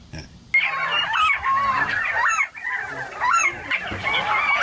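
A flock of northern bobwhite quail calling, with many short chirps and whistles overlapping, starting abruptly about half a second in.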